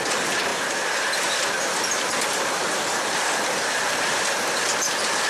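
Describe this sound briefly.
Freight train running through a station at speed.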